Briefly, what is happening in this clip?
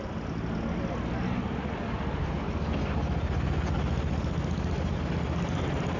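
Engines of WWII-era military vehicles driving slowly past at close range: a jeep.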